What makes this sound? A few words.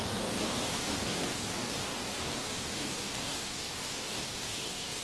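noise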